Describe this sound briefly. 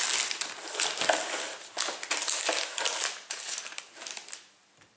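Cardboard Lego box being opened and the plastic bags of parts crinkling and rustling as they are pulled out and handled, with scattered clicks and taps.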